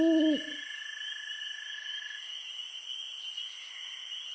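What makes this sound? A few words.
owl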